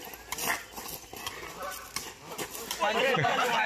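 A small kick ball struck by feet a few times, sharp taps in the first half. About three seconds in, a burst of loud, excited men's voices.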